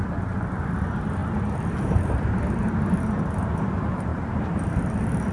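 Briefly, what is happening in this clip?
Steady road and wind noise inside a car driving at a constant speed: an even low rumble with no change throughout.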